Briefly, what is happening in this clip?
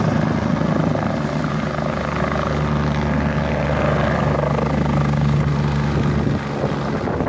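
Eurocopter EC145 twin-turbine helicopter running at full power as it lifts off from the sand, with the steady beat of its rotor blades over the turbine noise.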